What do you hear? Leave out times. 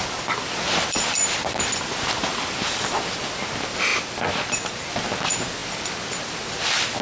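Small dog digging at a fleece blanket on a bed.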